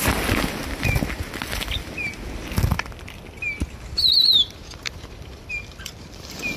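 Rustling and crunching in dry grass and thin snow, with a faint, short, high chirp repeating every second or so. About three and a half seconds in, a small songbird held close gives one loud, brief, wavering high call.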